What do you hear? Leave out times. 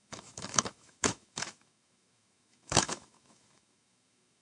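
Plastic Blu-ray case being handled.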